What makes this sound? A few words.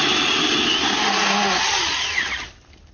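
chainsaw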